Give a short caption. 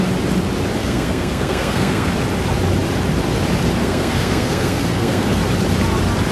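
Wind noise on the microphone over moving water.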